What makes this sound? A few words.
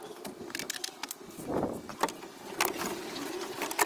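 cordless ratchet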